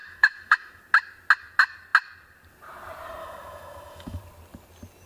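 A run of about seven sharp, evenly spaced notes from a hunter's turkey call, roughly three a second. About three seconds in, a wild turkey tom answers with a rolling gobble that lasts about a second and a half.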